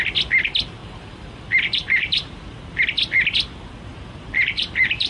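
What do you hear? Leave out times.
A bird chirping in quick runs of short, falling notes.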